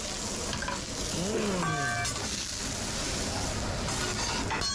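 Food sizzling steadily on a hibachi flat-top griddle, with a short vocal 'ooh' that rises and falls about one and a half seconds in. Metal spatula clinks ring out twice, about two seconds in and near the end.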